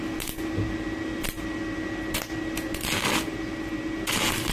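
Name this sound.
welding arc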